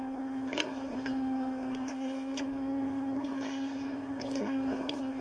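A person chewing a mini donut with his mouth, with small wet clicks and smacks scattered through, over a steady low hum.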